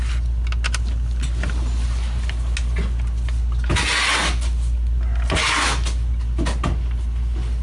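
Three short scrapes as the plastic case of a PS4 power supply is pushed and handled on a workbench by gloved hands, over a steady low hum.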